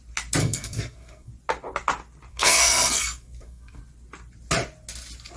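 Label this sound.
power screwdriver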